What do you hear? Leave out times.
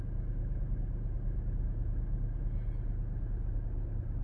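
Kia Telluride's 3.8-litre V6 idling, a steady low hum heard from inside the cabin. The owner's check found no strange noises.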